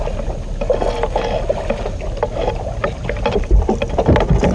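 Clicks and knocks of a baitcasting reel and rod being worked as a hooked bass is reeled in, over steady low background noise, with heavier thumps on the boat deck in the last second and a half.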